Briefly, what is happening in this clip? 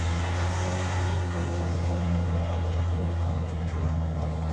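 Heavy diesel engine of earthmoving machinery running, a steady low drone.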